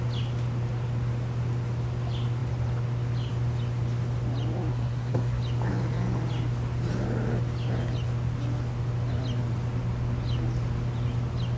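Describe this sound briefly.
Rottweiler puppies about three and a half weeks old play-wrestling, with scattered small growls and squeaks. A steady low hum runs underneath, and short high chirps come and go.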